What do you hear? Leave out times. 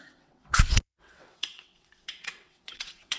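Irregular metal clicks, knocks and scrapes of hand tools working a 1-inch socket out of a freshly hammered-in freeze plug on an engine block, where the socket has been pressed into the plug's hole and stuck.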